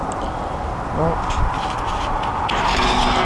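Low, steady rumble of street traffic by a road, with a brief snatch of voice and a sharp click about two and a half seconds in.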